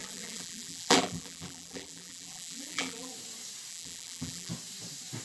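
Mushrooms and bacon sizzling in a frying pan, a steady hiss, while a utensil stirs them, knocking and scraping against the pan. The loudest knock comes just over half a second in, with a few lighter ones later on.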